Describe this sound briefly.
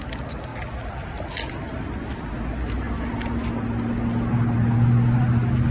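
Footsteps on gravel and wooden boards, with a few sharp clicks early on.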